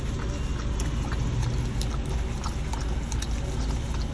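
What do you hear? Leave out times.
Goldendoodle licking whipped cream from a small plastic cup, a run of quick, irregular wet licking clicks over a steady low car rumble.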